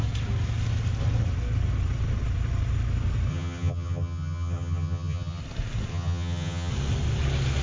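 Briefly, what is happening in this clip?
Off-road vehicle's engine running with a steady low rumble.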